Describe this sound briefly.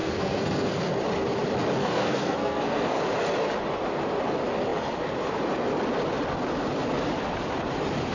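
Freight train crossing a steel-girder railway bridge directly overhead, heard from underneath: a loud, continuous rumble and clatter of wheels on the rails and ties above.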